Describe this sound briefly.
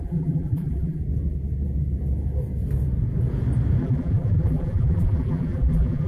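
Lastochka electric train running at speed, heard inside the passenger car: a steady, deep rumble of wheels on rail.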